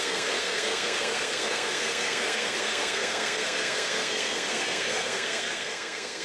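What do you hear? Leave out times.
O-gauge three-rail model trains running on the layout: a steady rolling rumble of wheels and motors on the track.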